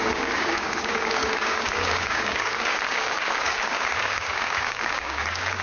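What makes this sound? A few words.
applause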